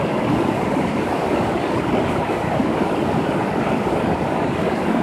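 Shallow rocky mountain river rushing over stones: a steady, unbroken sound of flowing water.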